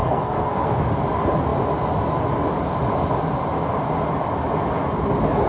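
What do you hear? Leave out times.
Kawasaki C151 metro train running at speed, heard from inside the car: a steady rumble of wheels on rail, with a whine that holds around the same pitch throughout.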